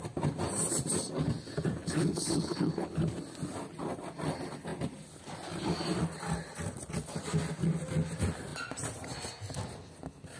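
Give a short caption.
Irregular rubbing, scraping and light knocks as a cat moves through a cardboard-box tunnel and brushes its fur against the phone recording from inside.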